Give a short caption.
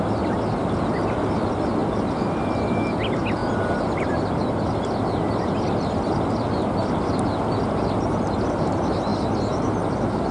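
Steady hiss of rain outdoors, with a few short, faint bird chirps.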